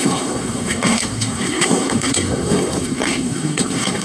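Metal CVT parts of a Kymco scooter, the variator pulley and its metal sleeve, being washed by hand in a basin, with a handful of sharp metal clinks as they knock against each other and the tub.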